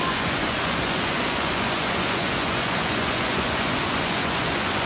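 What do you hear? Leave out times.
Asik-Asik Falls, a curtain of many thin streams falling down a vine-covered cliff into a rocky river: a loud, steady rush of falling and splashing water that does not let up.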